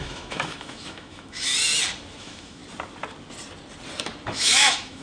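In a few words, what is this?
servo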